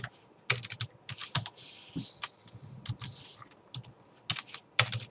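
Computer keyboard typing: irregular keystroke clicks, some in quick runs.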